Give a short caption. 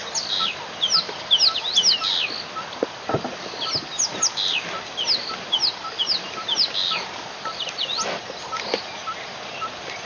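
Wild birds calling: clusters of short, high chirps that sweep up and down in pitch come and go in bursts.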